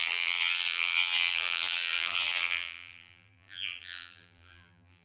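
Parrot screeching harshly in a run of pulses for about three seconds, then one shorter squawk about a second later.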